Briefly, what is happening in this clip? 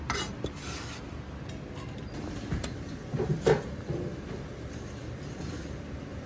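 Chinese cleaver chopping on a plastic cutting board.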